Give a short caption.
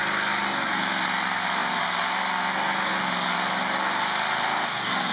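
Farm tractor's diesel engine running flat out under heavy load as it drags a weight-transfer pulling sled, its engine note wavering up and down.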